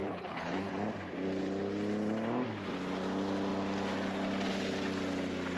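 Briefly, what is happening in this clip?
A snowmobile running very loud across the frozen lake.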